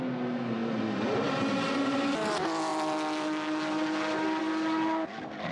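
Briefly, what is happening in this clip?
Porsche 996 GT3 RS and RSR race cars' 3.6-litre flat-six engines at high revs, downshifting and accelerating as they pass, the engine note sliding up and down. Several passes follow one another, the sound changing abruptly between them.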